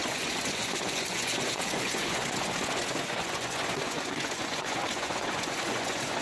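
Hail and rain pelting the roof and walls of a truck camper: a dense, steady patter thick with sharp ticks of single hailstones striking.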